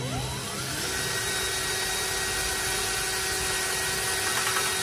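Ryobi cordless drill spinning up with a rising whine, then running at a steady speed, drilling a mounting hole in the engine's shroud.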